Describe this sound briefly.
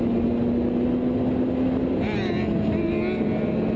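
Sport-bike engines running at highway speed, with a steady engine drone and heavy rushing noise.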